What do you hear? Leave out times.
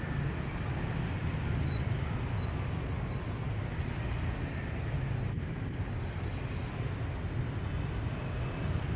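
Steady street traffic noise, with motor scooters and cars passing on the road close by.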